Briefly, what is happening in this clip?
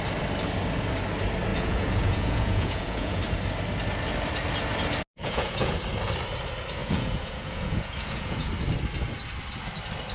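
Fendt tractor engine running with a McHale round baler working behind it, a steady mechanical clatter.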